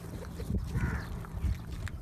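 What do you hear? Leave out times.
House crows cawing.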